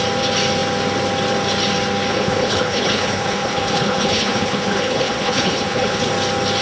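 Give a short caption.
Steady mechanical whirr with hiss, holding two steady tones. It runs unchanged throughout.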